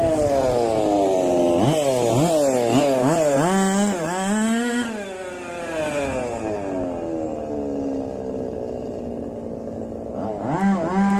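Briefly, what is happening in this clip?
HPI Baja 5B 1/5-scale RC buggy's small two-stroke gas engine, breathing through an exhaust made from a Budweiser beer bottle, being driven hard in laps: its throaty note climbs and falls with the throttle.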